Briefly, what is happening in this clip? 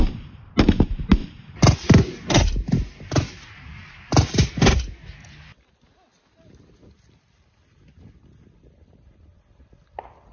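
Rifle gunfire from several shooters on a firing line.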